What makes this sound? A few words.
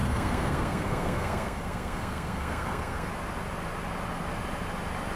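ambient noise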